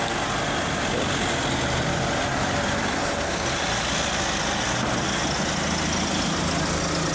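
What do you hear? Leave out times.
Road traffic close by: car and van engines running over a steady hum of street noise.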